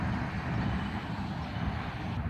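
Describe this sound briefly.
Road traffic going by: steady rumble of passing cars and a minibus, their engines and tyres on the road.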